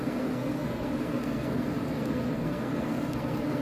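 A steady low mechanical hum with a few faint ticks.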